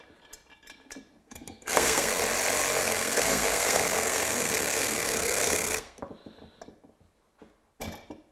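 Cordless power tool running steadily for about four seconds as it tightens the mount bolts onto an oil cooler, then stopping. A few small metallic clicks of parts being handled follow.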